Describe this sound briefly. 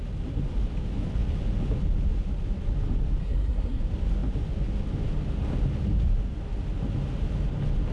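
Steady low rumble of tyres and road noise heard from inside an Acura MDX SH-AWD driving on a wet road in the rain.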